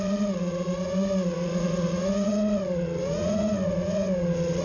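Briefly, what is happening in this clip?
FPV racing quadcopter's motors and propellers whining in flight, the pitch rising and falling constantly as the throttle changes.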